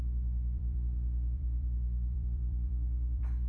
Soundscapes > Indoors
ac and roomate
Recording of the deep noise produced by the secret locked door in my apartment containing the AC unit and water heater. My roommate was doing some chores in the background, adding an extra layer of noise.
ac, apartment, iphone